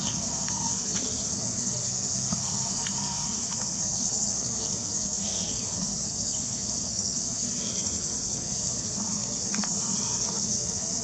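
Cicadas shrilling in a steady, unbroken high drone, over a low engine rumble from the approaching cruise ship, with a few faint chirps.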